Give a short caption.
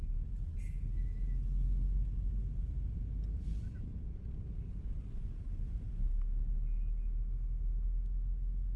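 Low, steady rumble of vehicle and road noise from slow-moving, congested car and motorbike traffic, with a few faint short high tones and clicks.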